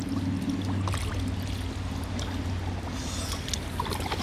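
Kayak being paddled on a river: water sloshing and trickling from the paddle with faint knocks, over a steady low hum that is strongest in the first second or so.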